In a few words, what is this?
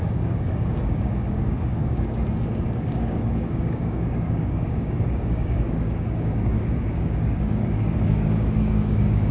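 road traffic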